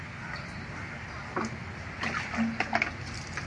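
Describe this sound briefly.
A steady low hum, with a few small knocks and splashes from hands working in a plastic basin of water while a dog is bathed.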